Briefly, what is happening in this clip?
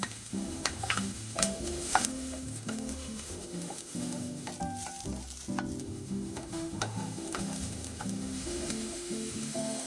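Carrot and sweet potato sticks sizzling in sesame oil in a ceramic-coated frying pan, stirred with a wooden spatula that clicks against the pan.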